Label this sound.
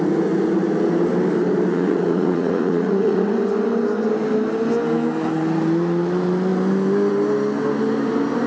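stock car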